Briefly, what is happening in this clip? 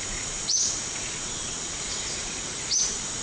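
Forest ambience: a steady high-pitched insect drone.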